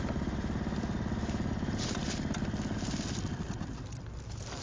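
A motor engine running steadily, with a low pulsing hum that fades away after about three and a half seconds.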